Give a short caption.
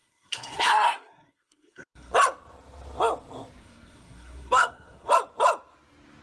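Shiba Inu barking repeatedly.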